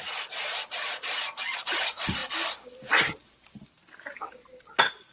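Kitchen handling noise: rapid rustling and scraping strokes for about two and a half seconds, then a brief burst, a few soft knocks, and one sharp click about five seconds in.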